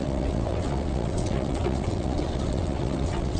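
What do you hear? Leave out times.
Washing machine droning with a low steady hum, layered with the hiss of a running shower and rain pattering outside, in an even, unchanging mix.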